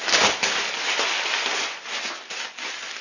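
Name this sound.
plastic packaging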